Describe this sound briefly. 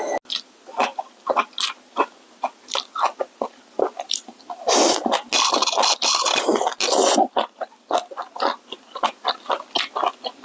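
Close-up eating sounds: noodles slurped from a bowl in three long, noisy slurps, with wet chewing and small mouth clicks in between.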